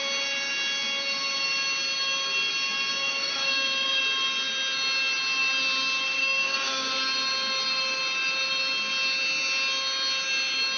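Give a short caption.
Robot-held high-speed deburring spindle running with a steady high whine, its rotary cutter working along the edge of a panel.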